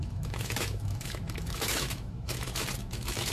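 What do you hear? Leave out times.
Thin clear plastic bag around a model-kit runner crinkling and rustling as it is handled, in irregular bursts.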